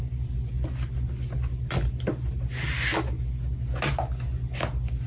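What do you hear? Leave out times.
Light clicks, taps and rustles as a tablet, a keyboard and a folio case are handled and set down on a desk, heard over a steady low hum.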